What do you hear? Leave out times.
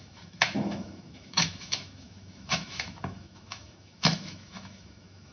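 Kitchen knife cutting a green bell pepper on a wooden chopping board.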